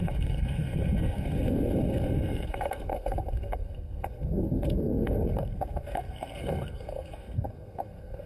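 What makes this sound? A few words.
wind noise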